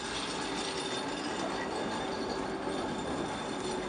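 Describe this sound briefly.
A GVB 12G articulated tram passing close through a street junction, its wheels rattling over the crossing rails with some steady whine.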